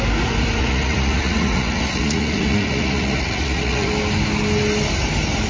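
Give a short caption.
Kobelco SK200 hydraulic excavator working, its diesel engine running under load with a steady hum as the bucket digs wet mud from a ditch.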